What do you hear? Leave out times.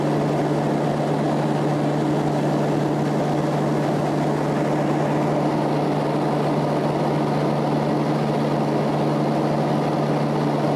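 Propeller airplane's engines and propellers running at a constant setting, heard inside the cabin: a loud, steady low hum of unchanging pitch over a wash of rushing air.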